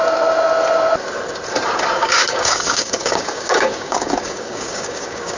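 Aluminium foil and cling film crinkling in quick irregular bursts as they are handled and spread out on the counter. A faint steady tone is heard for about the first second.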